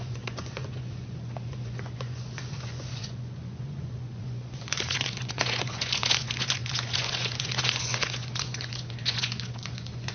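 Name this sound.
packaging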